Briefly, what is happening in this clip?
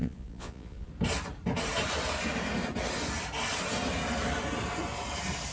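Charcoal rubbing and scratching across drawing paper during shading.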